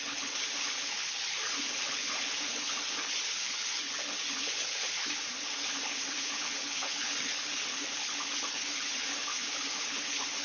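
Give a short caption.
Chicken wings deep-frying in oil in a cast-iron Dutch oven: a steady, hissing sizzle of bubbling oil.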